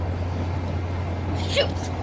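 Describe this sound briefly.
A steady low hum of outdoor background noise.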